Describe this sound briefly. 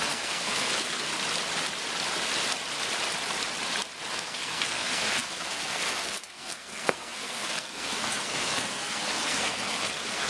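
Small mountain creek rushing steadily over rocks in a shallow riffle.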